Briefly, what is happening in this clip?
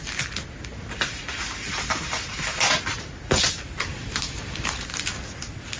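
Clear plastic card sleeves crinkling and rustling quietly as hands press and handle them.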